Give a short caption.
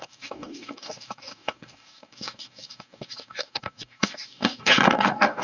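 Trading cards being flipped through by hand: a quick run of faint clicks and slides of card stock against card.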